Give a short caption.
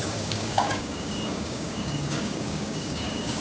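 Commercial kitchen sounds: a steady hiss of sizzling over a low background hum.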